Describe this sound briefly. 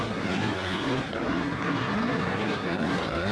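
Several motocross bikes' engines running hard around the arena track together, their pitch repeatedly rising and falling as the riders open and close the throttle.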